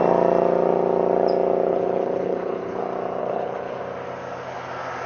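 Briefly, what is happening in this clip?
Motor vehicle noise.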